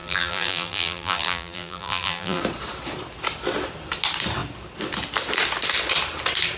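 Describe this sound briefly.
Plastic Goriorio biscuit wrappers crinkling as they are handled, mixed with crunchy chewing of the cream sandwich biscuits, in a scattered series of short crackles and crunches.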